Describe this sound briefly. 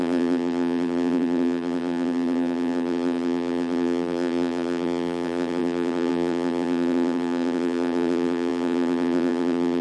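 Boat's outboard motor running at a steady, unchanging speed.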